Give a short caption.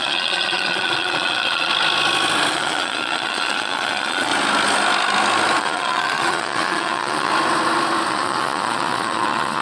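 Heavy farm machinery running steadily: a forage harvester and tractor engines working as maize is chopped and loaded into a trailer.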